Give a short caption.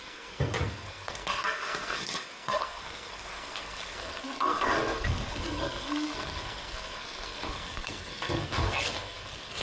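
A metal ladle scraping and knocking against a hammered steel bowl and a metal pot as food is tipped in and stirred, with a steady sizzle of food frying in the pan underneath.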